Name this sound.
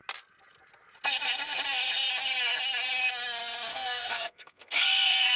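reciprocating saw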